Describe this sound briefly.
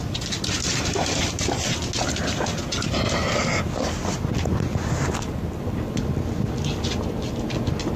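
Guinea pigs moving about on a wooden floor: small claws pattering and clicking.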